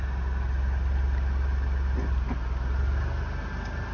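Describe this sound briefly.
Car engine of a Mercedes-Benz C-Class sedan running at low speed as the car pulls up and stops.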